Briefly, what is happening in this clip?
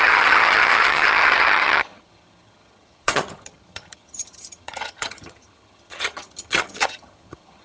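Audience applause on a film soundtrack played through cinema speakers: scattered clapping swells into dense applause.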